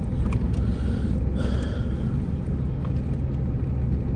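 Steady low rumble of an idling car, with a brief soft rustle about one and a half seconds in.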